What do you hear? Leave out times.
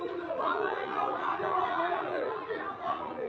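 Crowd chatter: many people talking over one another, with no single voice standing out for long.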